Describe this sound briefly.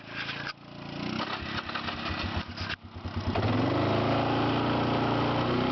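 ATV engine running close to the microphone while riding a gravel trail.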